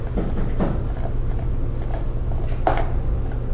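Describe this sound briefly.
Computer mouse clicking, about six separate clicks at irregular intervals.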